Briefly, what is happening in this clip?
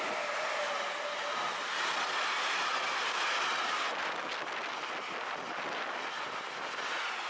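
Intermodal freight train rolling past close by behind an electric locomotive: steady loud rolling noise of the wagons' wheels on the rails with wheel clatter and a continuous high ring from the wheels.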